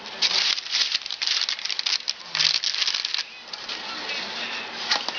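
Paper crinkling and rustling in a run of quick bursts with light taps, as hands handle the paper wrapper of a refrigerated biscuit-dough tube. The sound dies down after about three and a half seconds.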